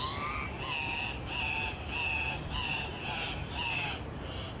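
Male Andean cock-of-the-rock calling: one long call of about a second that rises and falls in pitch, then a run of six shorter calls about two a second, and another call near the end.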